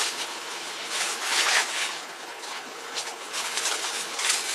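Packing material, bubble wrap and plastic, rustling and crinkling as it is handled, in a few swells, with several sharp clicks in the second half.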